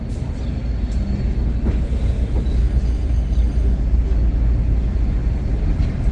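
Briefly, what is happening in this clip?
Diesel freight locomotive approaching slowly, its deep engine rumble growing louder.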